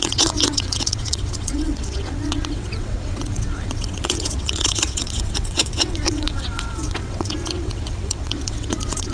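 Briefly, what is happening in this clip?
Ferret crunching dry kibble pellets: sharp crunches in scattered clusters with quieter chewing between them.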